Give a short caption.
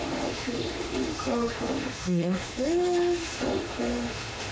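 Water running from a hose into an inflatable birth pool, a steady hiss.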